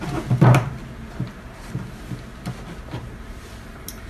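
A 1½-inch PVC pipe being pushed into its fitting: one sharp hard knock about half a second in, then a few faint taps.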